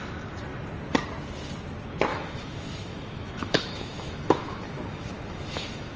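Tennis ball being hit back and forth in a doubles rally: a series of sharp pops from racket strings and court bounces, roughly a second apart, over a steady background hiss.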